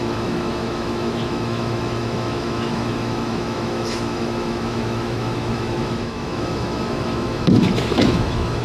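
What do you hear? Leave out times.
Steady mechanical hum made of several fixed tones.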